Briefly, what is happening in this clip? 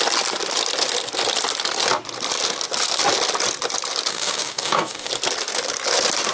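Thin clear plastic packaging bag crinkling and tearing as it is slit with a hobby knife and pulled off by hand.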